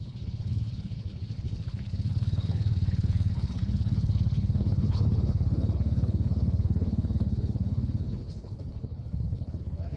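An engine running, growing louder about two seconds in and easing off near eight seconds.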